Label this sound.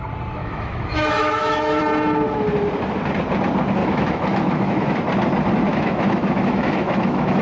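train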